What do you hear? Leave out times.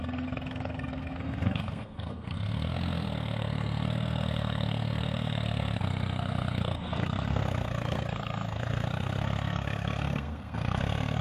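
Tractor engine running steadily.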